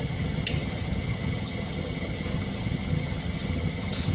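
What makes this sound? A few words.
crickets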